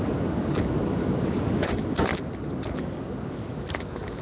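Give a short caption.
Steady low hum of city traffic.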